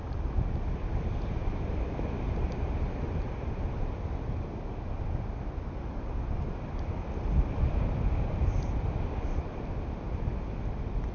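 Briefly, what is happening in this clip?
Wind noise on the camera microphone from the airflow of a paraglider in flight: a steady, gusty low rushing that rises and falls with no break.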